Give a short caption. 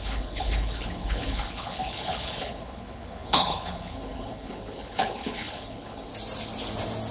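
Dishes being washed at a kitchen sink.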